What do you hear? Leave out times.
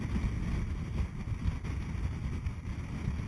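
MyCiTi city bus driving, heard from a camera mounted on its outside: a steady rush of wind on the microphone and tyre and road noise, with the bus's engine running low underneath.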